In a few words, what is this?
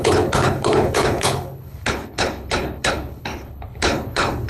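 screwdriver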